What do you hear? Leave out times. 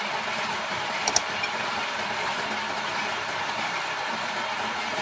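Electric wood lathe motor running steadily.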